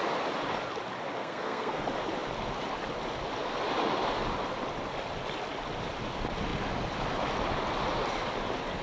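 Sea waves washing against a rocky shoreline: a steady rushing wash that swells around the start and again about four seconds in. Wind buffets the microphone underneath.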